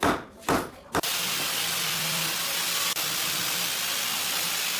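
Three sharp knocks about half a second apart on a pine table-base frame. From a little over a second in, a loud steady hiss takes over.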